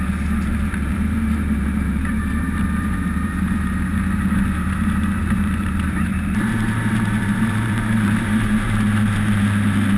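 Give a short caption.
2002 BMW K1200RS inline-four engine running through its modified stock muffler, with the packing removed, heard from the rider's seat at a steady cruise.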